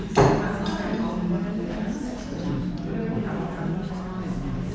Bergmannstr., Werderscher Kirchhof, Berlin - inside cafe ambience
Sunday afternoon at Cafe Strauss, ambience inside cafe. The atmosphere within the cafe is quite special, it's located within the cemetery building, reminding on a chapel.
(Sony PCM D50, Primo EM172)